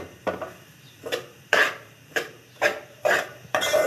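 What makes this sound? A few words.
spoon in pot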